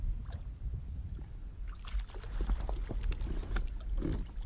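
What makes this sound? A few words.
fish splash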